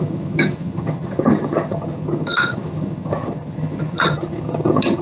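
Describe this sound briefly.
Sharpie marker drawing on paper clipped to an easel board: faint strokes with small scattered clicks and taps.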